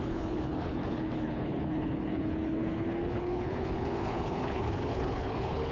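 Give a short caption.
Late model stock cars racing on a short oval track, their V8 engines running hard.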